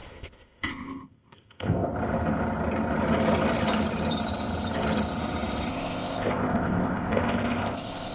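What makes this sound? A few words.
drill press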